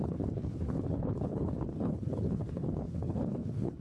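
Wind buffeting the microphone: a loud, steady low rumble with rapid flutter.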